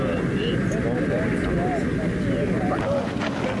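Several voices talking indistinctly and overlapping over a steady low rumble, with a few short clicks near the end.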